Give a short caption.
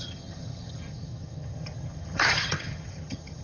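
Softball bat hitting balls off a batting tee.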